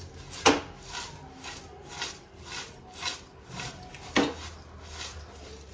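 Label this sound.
flattened rice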